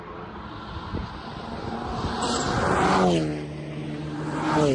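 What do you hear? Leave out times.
BMW F80 M3 Competition's twin-turbo straight-six at full throttle as the car comes down the straight, the note rising and growing louder.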